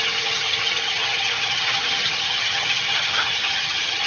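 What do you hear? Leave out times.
Sliced onions sizzling steadily in hot mustard oil in a kadai, a constant crackling hiss.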